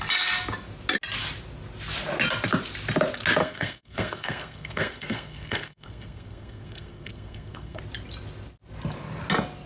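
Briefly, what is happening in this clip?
Spoons clinking and scraping against a plastic mixing bowl as a salad is tossed, in irregular bursts with quiet gaps between them.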